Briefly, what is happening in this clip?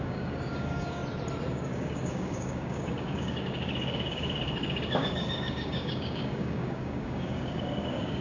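Small birds chirping and calling in the trees over a steady low background rumble.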